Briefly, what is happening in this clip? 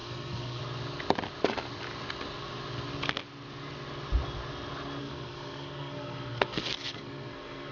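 Recovered expanded 9mm hollow-point bullets and a coin clicking lightly as a hand sets them down and moves them on a table, a handful of scattered sharp clicks, over a steady mechanical hum.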